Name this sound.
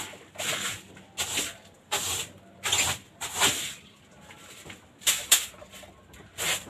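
lovebird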